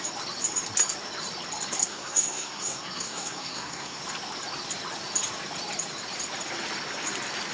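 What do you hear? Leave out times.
Outdoor ambience.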